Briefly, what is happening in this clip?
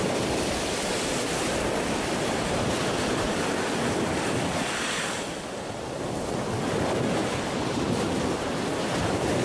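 Heavy storm surf breaking and washing up the beach, with wind buffeting the microphone.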